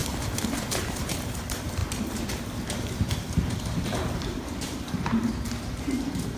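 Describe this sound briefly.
Hoofbeats of a ridden horse trotting on the sand footing of an indoor arena.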